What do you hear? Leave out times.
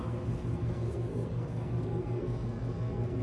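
Steady low machine hum with a slight regular flutter, like a running motor or fan.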